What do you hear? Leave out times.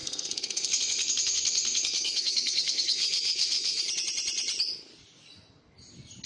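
Female lovebird calling.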